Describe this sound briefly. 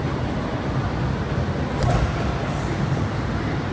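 A medicine ball slammed onto a rubber gym floor.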